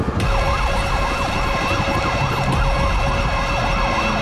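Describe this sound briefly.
A low rumbling drone.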